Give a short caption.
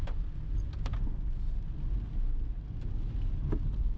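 Car cabin noise while driving in heavy rain: a steady low rumble of engine and tyres on the wet road, with raindrops ticking on the windshield and roof.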